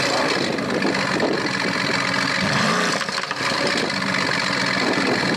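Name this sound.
car engine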